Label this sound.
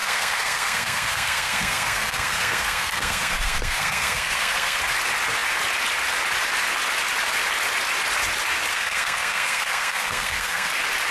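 audience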